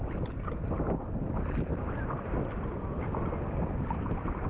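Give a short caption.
Steady wind noise buffeting a GoPro action camera's microphone, heaviest in the low rumble.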